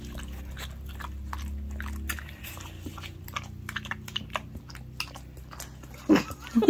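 A Rottweiler–shepherd mix dog licks peanut butter out of a small plastic cup: a fast, irregular run of wet licks and mouth smacks. A steady low hum stops about two seconds in. Near the end a person laughs loudly.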